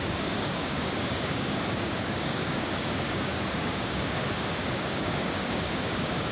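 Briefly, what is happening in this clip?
Khone Phapheng Falls on the Mekong: a steady rush of heavy white water pouring over wide rock cascades.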